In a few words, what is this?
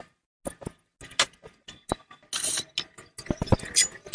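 metal parts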